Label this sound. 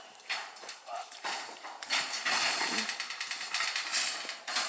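deer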